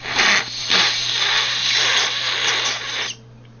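A person's harsh, rasping coughing fit, about three seconds long, that stops suddenly.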